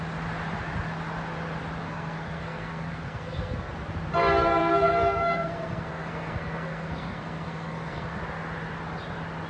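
Train air horn sounding one blast of about a second, a chord of several notes, from a train approaching the station.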